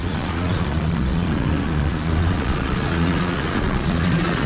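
Car engine running at low revs, a steady low rumble that grows a little louder near the end.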